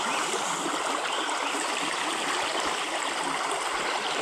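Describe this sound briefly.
Small forest stream flowing, a steady rush and babble of water running over snags and branches. Two faint clicks late on.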